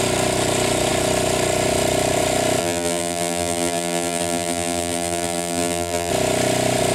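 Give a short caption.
A ride-on garden tractor's small engine runs steadily while the tractor pushes snow with a front blade.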